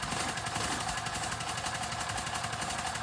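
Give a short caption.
Utility vehicle's engine idling steadily, with a few scrapes and thuds of shovels heaving dirt into its plastic cargo bed.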